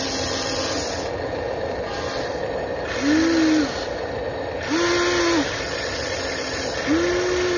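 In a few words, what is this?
RC excavator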